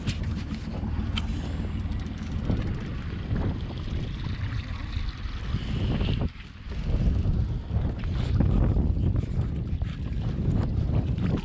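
Wind buffeting the microphone over choppy lake water slapping an aluminium boat hull, a steady heavy rumble with scattered knocks.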